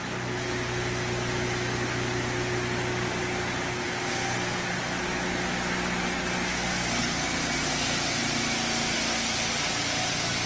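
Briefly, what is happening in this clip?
Mahoe portable circular sawmill running, its engine holding a steady note as the circular blade cuts along a log.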